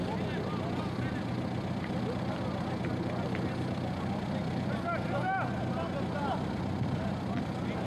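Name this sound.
shouting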